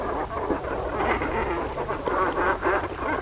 a group of cormorants in the trees of the headland and two bathing swans
the city, the country & me: january 1, 2015